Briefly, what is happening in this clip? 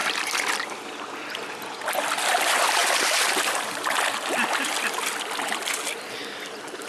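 Large wels catfish thrashing in shallow muddy water, with several sudden splashes.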